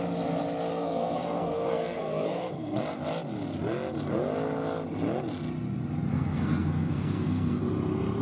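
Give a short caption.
Engines of lifted mud-bogging trucks on oversized tires running hard through a mud pit: loud and steady.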